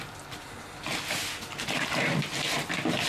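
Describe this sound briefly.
Hands working raw chicken fillets and seasoning in a plastic bowl, making irregular rustles and short knocks.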